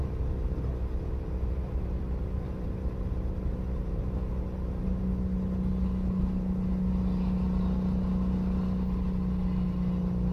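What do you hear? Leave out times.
2012 Triumph Bonneville SE's 865 cc parallel-twin engine running through a British Customs Predator aftermarket exhaust, close-miked, at a steady cruise with a deep rumble.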